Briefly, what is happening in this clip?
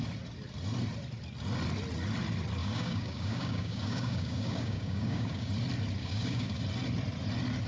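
Monster truck engine running with a deep, uneven rumble as the truck drives slowly away.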